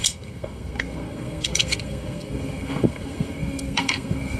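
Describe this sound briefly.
Scattered sharp metallic clicks and taps from a Smith & Wesson Victory .22 pistol being taken apart by hand, its barrel assembly and small parts handled with a T-handle hex key. There are a few separate clicks.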